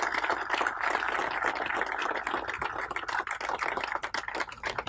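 Crowd applauding, a dense clatter of many hands clapping that slowly dies down.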